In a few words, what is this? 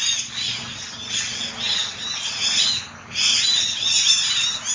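animal chorus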